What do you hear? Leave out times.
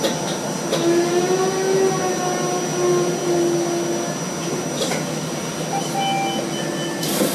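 Inside an NFTA Metro Rail car coming to a stop: a steady electrical hum with a wavering whine.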